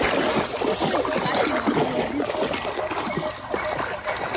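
Shallow water splashing and sloshing, many small splashes close together.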